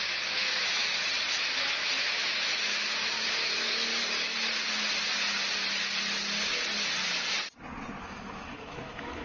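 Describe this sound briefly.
Steady hiss of rain and traffic on a wet city road, tyres swishing through standing water.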